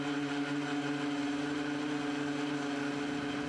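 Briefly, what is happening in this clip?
Tricopter's electric motors and propellers whining steadily in flight, a held tone with many overtones.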